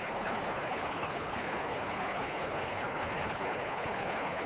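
Steady rush of river water flowing, an even hiss with no distinct splashes or knocks.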